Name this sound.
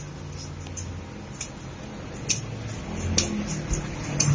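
wrench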